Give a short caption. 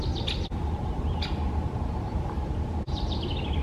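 Wild songbirds singing and calling.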